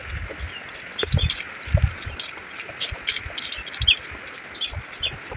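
Small birds chirping in many short, high calls over a steady background hiss, with irregular low thuds of footsteps on a sandy dirt path.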